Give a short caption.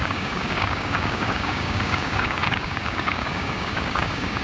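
Steady rush of wind and tyre noise from a motorcycle riding on a wet road.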